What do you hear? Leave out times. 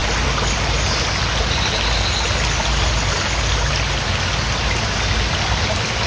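Shallow creek running over stones and gravel, a steady trickling wash of water with a low rumble underneath.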